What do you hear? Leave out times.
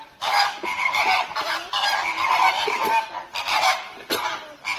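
A flock of flamingos honking: many short calls in quick succession, overlapping in places, with brief pauses between.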